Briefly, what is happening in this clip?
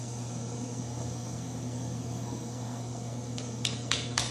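Steady low hum with a constant hiss.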